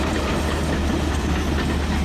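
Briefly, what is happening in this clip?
Steam train passing close by.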